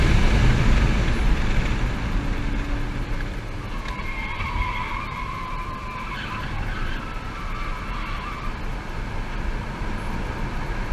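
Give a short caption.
2011 Chevy Volt heard from inside the cabin at track speed: steady road and wind noise.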